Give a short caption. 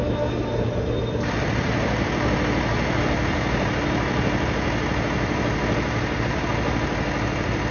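Foundry machinery running with a steady hum, first at a degassing rotor turning in a ladle of molten aluminium.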